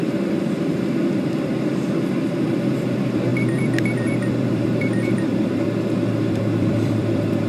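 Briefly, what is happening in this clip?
Cabin noise of a Boeing 737 taxiing.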